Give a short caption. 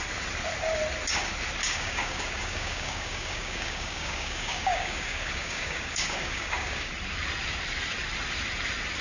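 A steady rushing hiss, like rain or flowing water.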